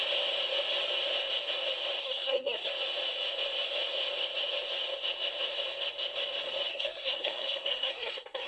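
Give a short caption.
Spirit box radio scanner putting out steady, loud radio static through its speaker, with a few brief breaks in the noise.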